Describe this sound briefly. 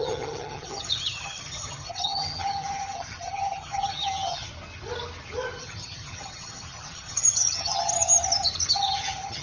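Mixed small aviary finches and canaries chirping and calling together: many quick high chirps and whistled glides, with lower call notes in short repeated runs throughout.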